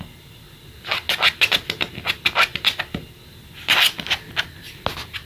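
A small dog scratching and tugging at a plush toy on a fabric blanket: quick scratching and rustling of claws and fabric in two flurries, the first about half a second in and a second shorter one around three and a half seconds in.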